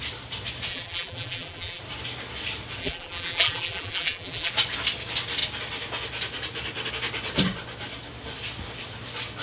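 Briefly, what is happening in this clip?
Dog panting steadily.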